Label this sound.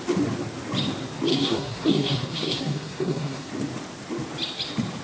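bird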